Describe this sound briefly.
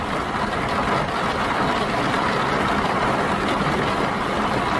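Emergency vehicle siren sounding through steady city street noise of traffic and rain.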